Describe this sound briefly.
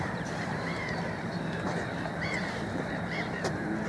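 A large flock of gulls calling.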